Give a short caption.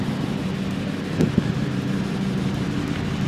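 A steady, low engine hum, as from a motor vehicle running nearby.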